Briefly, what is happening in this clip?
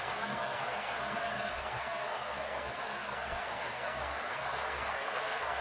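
Steady hiss of background noise with a faint low hum that comes and goes; no distinct tool or handling sounds stand out.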